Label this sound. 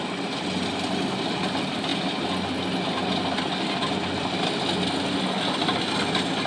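combine harvester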